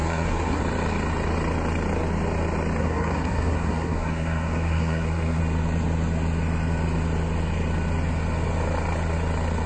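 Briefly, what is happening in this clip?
Turbine helicopter running on the ground with its rotors turning: a steady, loud drone of rotor and engine with an even low hum and a constant whine, not changing in pitch.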